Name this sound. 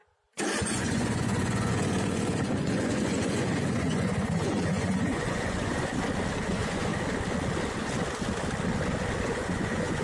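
lawn mower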